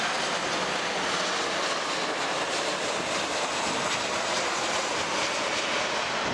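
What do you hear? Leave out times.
Mumbai Metro train approaching on elevated track: a loud, steady rushing noise.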